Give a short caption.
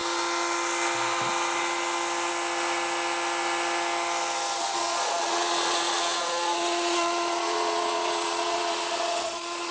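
Triton plunge router running at full speed on the Workcentre carriage, cutting a 5 mm deep rebate for a housing joint across a board. It gives a steady whine that dips briefly in pitch a few times under load.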